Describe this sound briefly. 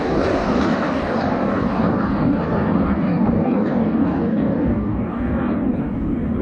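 Two Eurofighter Typhoon fighter jets on a low formation flypast.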